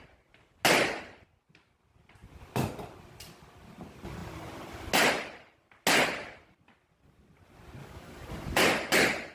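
Rock Island Armory Tac Ultra FS HC pistol being fired, about eight sharp shots at uneven intervals, with a quick pair about eight and a half seconds in. Each shot rings out briefly in the echo of the indoor range.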